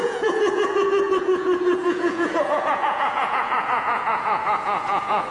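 A long, high-pitched theatrical laugh from a pantomime spirit character. It opens with a sharp rising whoop, then runs on as rapid, even 'ha-ha' pulses that slowly sink in pitch.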